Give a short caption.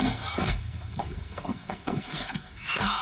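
Papers and a book being handled and rustled over a backpack, with scattered knocks, clicks and thumps.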